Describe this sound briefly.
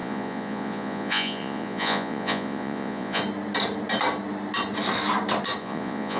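A metal skimmer and ladle clinking and tapping irregularly against a china plate and the rim of an enamel pot as mashed potato is scooped up and knocked off into the pot, over a steady low hum.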